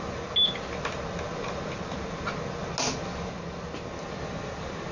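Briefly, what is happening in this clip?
Small plastic clicks as temperature-sensor wires and clips are pressed into the plastic wire channel of a Honda Civic Hybrid battery pack.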